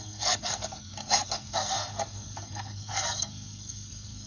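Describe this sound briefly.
Thin metal panels of a HotAsh mini rocket stove being handled and slotted together: irregular scrapes, rubs and light metallic clicks.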